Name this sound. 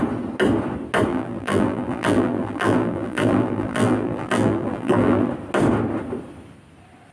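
hammer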